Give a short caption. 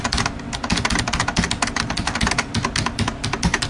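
Computer keyboard typing.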